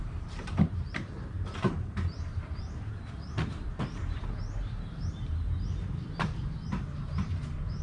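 A few scattered light knocks and clicks over a low steady hum, with a small bird chirping about twice a second from about two and a half seconds in.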